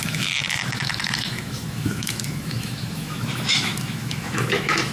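Small cardboard nail polish box being opened and the bottle slid out: a short scraping rustle, then a quick run of light clicks about a second in, followed by scattered taps as the bottle is handled.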